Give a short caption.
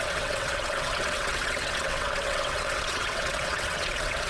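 Steady rain falling in woodland, an even wash of water noise picked up by a trail camera's microphone.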